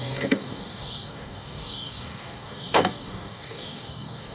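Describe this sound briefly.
Nakamichi Unidirectional Auto Reverse mechanism working: a low motor hum with groups of mechanical clicks and clunks as a front-panel button is pressed and the mechanism turns the cassette over to play its other side.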